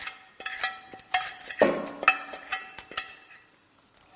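A metal fork clinking and scraping against a glass dish while bay leaves are pushed off it into a pot. There are many short, ringing clinks over about three seconds, then a single clink near the end.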